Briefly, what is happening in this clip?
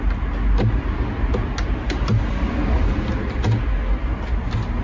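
Plastic snap clips of an Acer Nitro 5 laptop's bottom cover clicking loose as a plastic pry pick is worked along the seam. Scattered sharp clicks over low handling rumble.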